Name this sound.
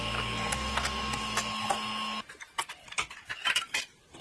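3D printer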